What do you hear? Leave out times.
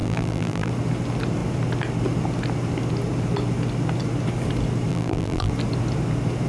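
Chewing and mouth sounds from eating thick corn and bean porridge, with scattered small sharp clicks, some from a metal spoon touching a ceramic bowl, over a faint steady low hum.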